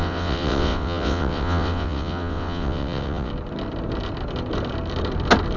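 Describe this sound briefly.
Road noise heard from inside a truck driving on a gravel road.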